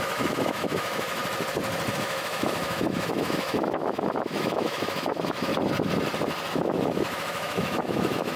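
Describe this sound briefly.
Honda Forza 300 scooter's single-cylinder engine idling steadily, with irregular gusts of wind buffeting the microphone.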